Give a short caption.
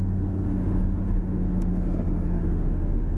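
Lamborghini Gallardo's V10 engine running steadily at low speed, heard from inside the cabin.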